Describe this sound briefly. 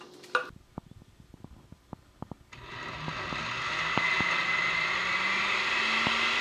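Countertop blender puréeing cooked butternut squash.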